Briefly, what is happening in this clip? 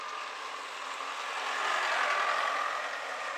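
Steady rain hiss.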